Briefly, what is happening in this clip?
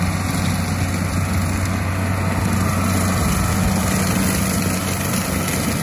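New Holland 8160 tractor's six-cylinder diesel engine running steadily under load, pulling a PTO-driven Ford batwing rotary mower that is chopping corn stalks. The steady engine drone is the loudest sound, with the mower adding a noisy rush.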